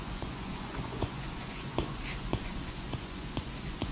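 Stylus writing on a tablet's glass screen: faint, irregular taps and light scratches as a word is handwritten.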